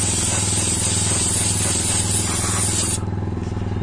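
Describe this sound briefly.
Airbrush spraying varnish in hissing bursts.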